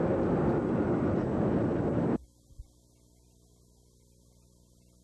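Steady rushing cabin noise of an airliner in flight, heard at a window seat. It cuts off suddenly about two and a half seconds in, leaving only a faint steady electrical hum with one small thump.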